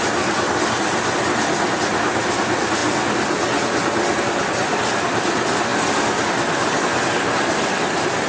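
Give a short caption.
GE/Fitchburg horizontal spline and pinion hobber running under power, a steady, unbroken mechanical noise from its drive and gearing.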